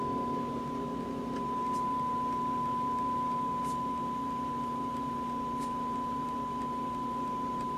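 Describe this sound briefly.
Steady 1 kHz reference tone played back from an MRL test tape on an Otari MTR-90 Mark III multitrack tape machine, the level the repro gain is set to read 0 VU against. A low hum runs beneath the tone.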